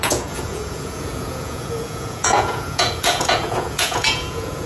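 Sharp clicks of a hand-held spark gas lighter worked at a stove burner, about eight in an irregular series. The loudest comes a little over two seconds in and carries a short metallic ring from the steel pot on the grate.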